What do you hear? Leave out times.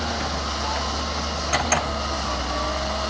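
Doosan DX140W wheeled excavator's diesel engine running steadily while it digs and loads soil.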